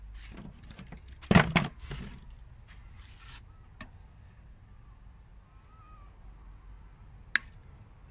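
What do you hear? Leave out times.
Handling noise of a tennis racket being strung: the string rustling and sliding through the frame as a knot is tied, in scattered soft clicks and rustles.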